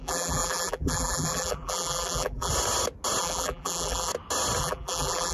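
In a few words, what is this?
radio static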